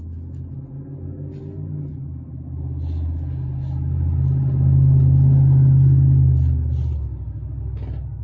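Heavy engine rumbling low and steady, growing louder to a peak about four and a half to six and a half seconds in, then easing off again near the end.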